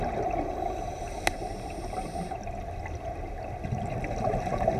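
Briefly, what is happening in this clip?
Muffled underwater bubbling and rumble of scuba divers' regulator exhaust, heard from under water.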